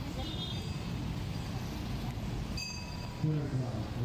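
Steady rumble of city street traffic, with a voice talking near the end.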